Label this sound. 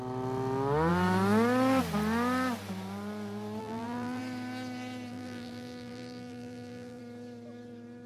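snowmobile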